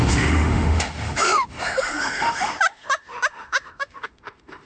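A loud blast inside a metal dumpster, booming for about a second, followed by people laughing in bursts. There is a dull thud near the end.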